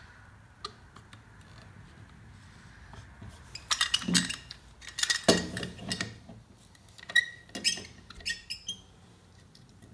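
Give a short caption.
A screwdriver prying and scraping at the pressed-steel body of a Mini Tonka toy garbage truck while the parts are worked apart, giving irregular metal clicks, scrapes and clinks with quiet gaps between.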